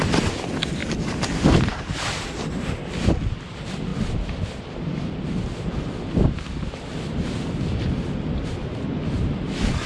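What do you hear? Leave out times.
Wind buffeting the microphone in a steady low rumble, with scattered short knocks and rustles from gear being handled.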